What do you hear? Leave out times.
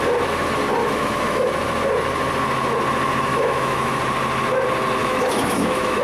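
Heil Rapid Rail side-loading garbage truck on a CCC LET2 chassis running, with a steady hydraulic whine as the arm works early on. Short high brake squeaks come as it pulls up, along with air-brake hisses.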